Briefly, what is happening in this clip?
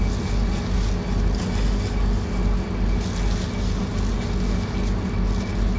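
Steady low mechanical hum with a few thin steady tones above it, and occasional faint clicks.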